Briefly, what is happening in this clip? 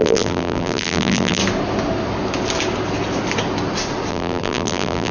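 Plastic piping bag crinkling and rustling in short bursts as it is handled, twisted and clipped shut around mashed potato.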